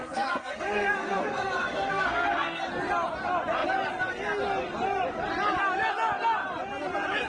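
A packed crowd of fans shouting and calling out at once, many voices overlapping into one continuous din.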